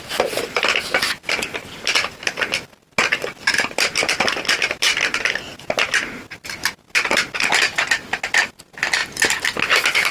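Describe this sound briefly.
Small plastic puzzle pieces of a Smart Games Little Red Riding Hood set being handled, rattled and clicked onto a plastic pegged board.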